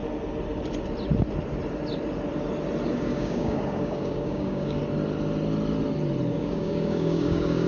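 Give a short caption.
Road noise of riding a bicycle.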